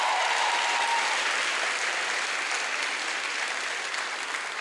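Audience applauding after a name is announced, with some crowd voices at first, fading away steadily over the few seconds.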